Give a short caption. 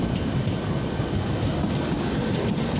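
Škoda RegioPanter electric multiple unit running past close by, a loud steady rolling noise with many sharp clicks from its wheels over the rail joints.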